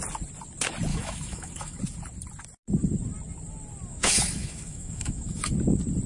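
A homemade rubber-powered speargun fires once about four seconds in with a sharp snap, followed by a smaller click about a second and a half later.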